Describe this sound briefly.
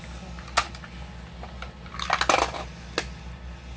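Plastic parts of a toy recycling truck clicking and knocking as it is handled: a few separate sharp clicks.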